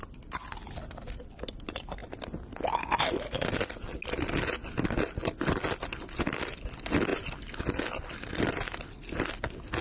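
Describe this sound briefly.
Close-miked crunching and chewing of candied strawberries (tanghulu), the hard sugar shell cracking between the teeth.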